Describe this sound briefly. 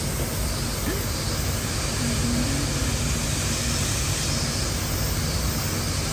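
Steady outdoor ambient noise: an even hiss over a low rumble, with no distinct event.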